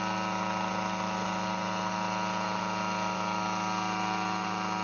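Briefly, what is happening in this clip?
Yamaha RMAX unmanned helicopter hovering, its two-stroke engine and main rotor making a steady, even drone with a stack of constant tones.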